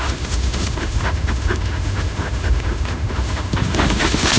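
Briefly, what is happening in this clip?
Dogs panting and sniffing hard with their noses in a mouse burrow in dry clods of earth, with many short scratchy noises throughout.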